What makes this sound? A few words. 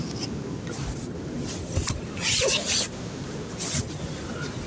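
handling noise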